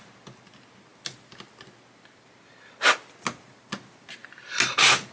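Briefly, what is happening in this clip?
Scattered small plastic clicks and taps as a bottle of liquid cement and its brush cap are handled.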